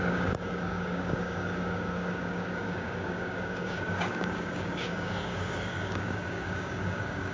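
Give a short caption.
Steady interior drone of a Long Island Rail Road M7 electric railcar, heard from inside its restroom, with several held humming tones and a few light clicks.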